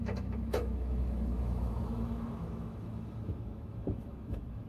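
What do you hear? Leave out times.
Hand-held oil syringe pushing gear oil through its hose into the fill hole of a Mercedes Sprinter manual gearbox. Scattered sharp clicks and knocks from the syringe and hose being handled.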